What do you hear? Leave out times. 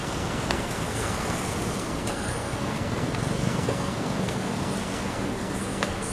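Steady street traffic noise.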